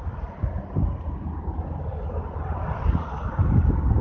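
Low, steady rumble of street traffic with wind buffeting the microphone.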